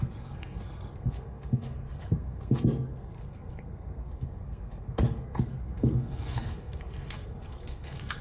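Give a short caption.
Homemade slime being kneaded and pulled by hand in a glass bowl: irregular sticky clicks and pops.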